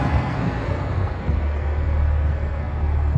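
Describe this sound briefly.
Volvo D13C diesel truck engine idling steadily, heard from inside the cab.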